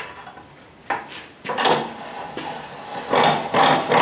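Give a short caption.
A cloth rag rubbing and wiping down a cast-iron Wilton WS8 bench vise.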